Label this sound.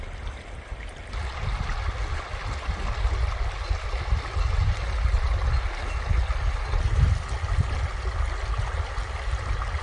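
stream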